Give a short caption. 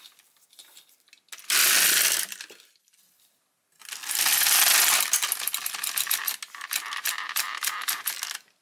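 LK150 plastic knitting machine's carriage pushed back and forth across the needle bed, knitting row after row.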